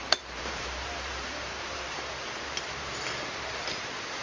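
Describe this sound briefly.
Sharp metal clinks and knocks as scooter CVT parts and tools are handled and set down while the transmission is taken apart.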